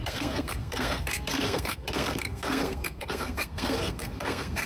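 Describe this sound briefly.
A steel bowl and utensil scraping and knocking against a large aluminium pan of poha as it is mixed and scooped, in rapid, irregular clicks and scrapes, over a steady low hum.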